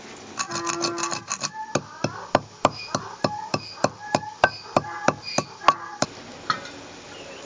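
Metal kitchen utensils knocking against metal: a quick rattle of clinks, then a run of sharp ringing clinks about three a second. A short burst of hissing comes near the end.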